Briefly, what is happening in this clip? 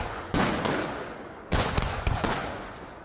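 Aerial fireworks display firing brocade shells.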